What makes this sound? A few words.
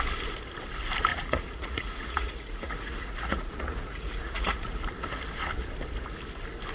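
kayak paddle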